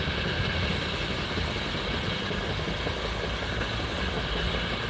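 Low, steady vehicle rumble with a short thump right at the start.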